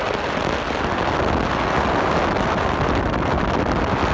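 Wind buffeting a phone's microphone held out of the window of a moving car, a loud steady rush mixed with the car's road noise.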